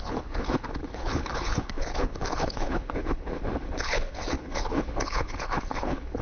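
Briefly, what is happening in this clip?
Close-miked crunching and chewing of packed shaved ice: a continuous run of crisp crackles as the ice is bitten and ground between the teeth.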